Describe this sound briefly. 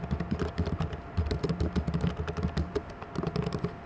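Typing on a computer keyboard.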